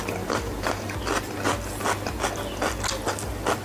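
Close-miked chewing of spicy instant noodles: a string of short wet clicks and smacks, about two or three a second.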